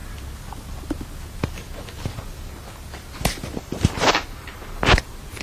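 Kittens scrabbling and pouncing on a cloth sheet: scattered soft taps, rustles and thumps, with a burst of rustling about three and a half seconds in and the loudest thump about four and a half seconds in.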